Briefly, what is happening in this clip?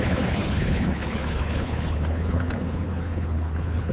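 Inside a vehicle's cabin: the engine drones steadily as the tyres churn through muddy water on a flooded dirt track, with a constant wash of water and rain noise.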